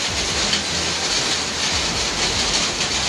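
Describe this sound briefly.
Hailstorm with heavy rain drumming on a sheet roof: a dense, steady clatter of countless small impacts.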